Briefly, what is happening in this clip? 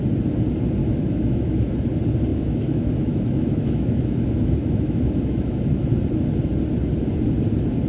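Steady low rumble of a jet airliner's cabin in flight: engine and airflow noise heard inside the cabin at a window seat.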